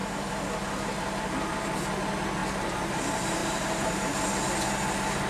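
A heavy diesel engine running steadily at idle-like speed, giving an even low drone with a constant hum that does not rise or fall.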